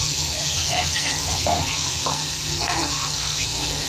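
Diced onion and garlic frying in oil in a stainless steel pan, a low steady sizzle.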